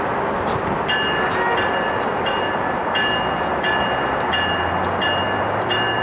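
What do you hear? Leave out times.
Approaching train rumbling steadily.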